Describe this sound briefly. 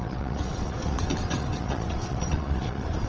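Steady low rumble of outdoor street background noise.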